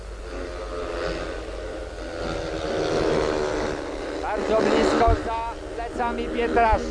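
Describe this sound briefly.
Speedway motorcycles racing round the track during a heat, their engine note rising and falling, with a man's voice talking over it.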